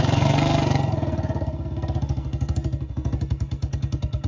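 Royal Enfield Bullet 350's single-cylinder engine revved hard for about a second as the bike pulls through mud, then settling to a steady low-rev thump.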